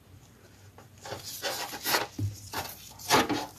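Light, irregular tapping and rustling of plating-kit wires and an alligator clip against a tray, starting about a second in.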